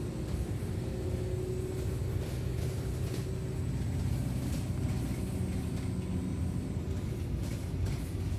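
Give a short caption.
Wright StreetLite bus heard from inside the saloon while running at speed: a steady engine, drivetrain and road rumble whose tones shift up and down. A few knocks and rattles come through.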